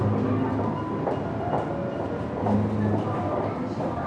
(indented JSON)
{
  "title": "Fountain Lane - Inside a shopping mall",
  "date": "2010-02-15 22:47:00",
  "latitude": "54.60",
  "longitude": "-5.93",
  "altitude": "12",
  "timezone": "Europe/Berlin"
}